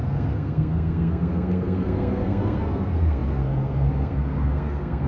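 Street traffic: car engines running and passing, a steady low hum with engine pitch that shifts now and then.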